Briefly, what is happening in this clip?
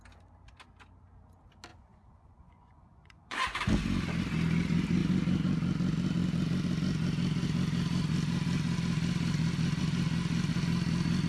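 A few faint clicks.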